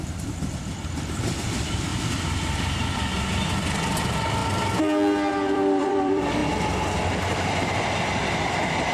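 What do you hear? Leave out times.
A diesel-electric locomotive hauling a passenger train approaches at speed and passes close by, its engine and wheels growing to a loud rumble.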